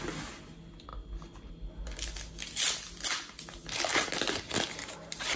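Wrapper of a Panini Adrenalyn XL trading card packet being torn open and crinkled by hand: quiet at first, then a run of irregular crackling rustles from about two seconds in.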